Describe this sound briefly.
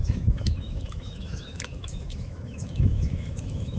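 Open wood campfire crackling, with scattered sharp pops, over a low, uneven rumble.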